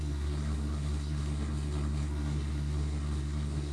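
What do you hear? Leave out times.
Yamaha 15 hp outboard motor running steadily at cruising speed as the boat moves through the water, with the rush of its wake and wind over the hum.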